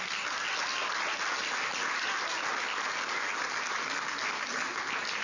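Audience applauding, a steady dense patter of many hands clapping that tapers off near the end.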